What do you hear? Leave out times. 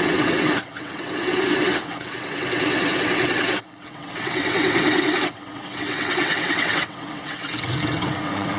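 Pillar drill press drilling into a metal plate: the motor runs and the bit cuts the metal, rising and falling in level several times.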